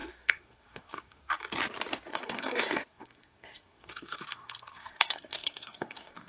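Doritos tortilla chips crunching as they are bitten and chewed, with crinkling of the chip bag: irregular crisp snaps and rustles.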